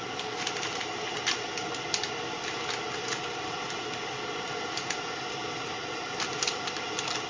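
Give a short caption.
Pot of instant ramen noodles boiling under a glass lid: a steady bubbling hiss with scattered small ticks and pops.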